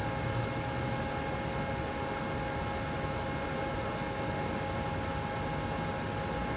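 Steady mechanical rumble with several constant humming tones held at one pitch, from a running engine or machine such as a passing train or nearby vehicle.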